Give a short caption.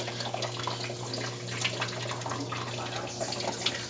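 Top-loading washing machine washing a load of rugs: water sloshing and splashing in the tub over a steady low motor hum.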